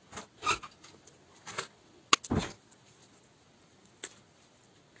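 Plastic drivetrain parts clicking and knocking against an aluminium RC buggy chassis plate as they are fitted by hand: about six short knocks, the loudest about two and a half seconds in.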